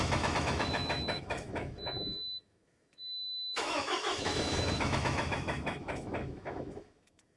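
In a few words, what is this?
car engine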